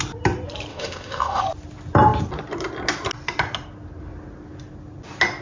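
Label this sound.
pouring water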